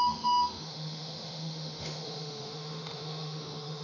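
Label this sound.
electrocautery unit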